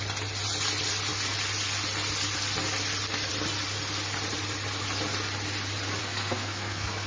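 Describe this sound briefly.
Chicken pieces deep-frying in hot oil in a kadai, a loud steady sizzle.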